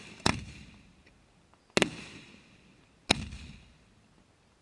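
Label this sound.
fireworks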